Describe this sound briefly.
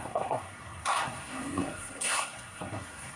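Metal spatula scraping and knocking against a stainless steel wok while stirring rice and vegetables.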